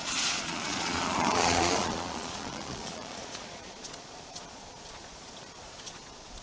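A car driving past on a wet lane, its tyres hissing on the wet road. The sound swells to its loudest about one and a half seconds in, falls in pitch as it goes by, then fades away.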